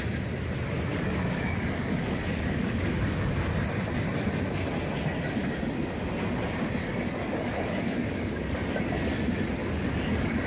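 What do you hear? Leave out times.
A CSX freight train passing close by.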